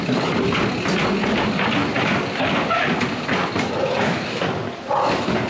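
Mountain bike ridden over rough alley ground, its frame and chain rattling in rapid, irregular clatters over a constant rushing noise.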